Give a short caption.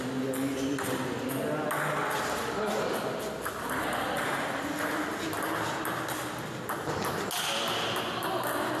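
Table tennis rally: the ball clicking off the paddles and the table in quick back-and-forth strokes, with a few sharper, louder hits.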